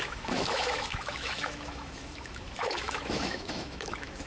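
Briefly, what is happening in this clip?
A large hooked fish thrashing and splashing at the water's surface as it is played in on a rod, in irregular bursts of splashing with quieter sloshing of water between them.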